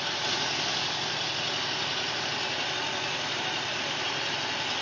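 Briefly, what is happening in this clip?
Kubota ARN105 combine harvester's diesel engine running steadily at an even speed.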